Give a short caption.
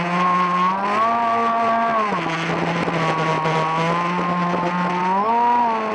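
Arrow Shark RC boat's motor running hard, its whine rising and falling in pitch with the throttle, over the rush of water spray along the hull.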